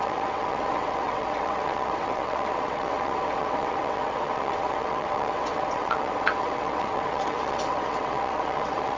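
A steady hum with several faint clicks, the loudest pair just over five and a half seconds in.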